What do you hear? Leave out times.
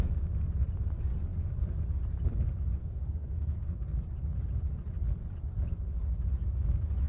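Cabin noise of a Boeing 777-300ER rolling along the ground: a steady, loud low rumble of its engines and landing gear, heard from inside the cabin.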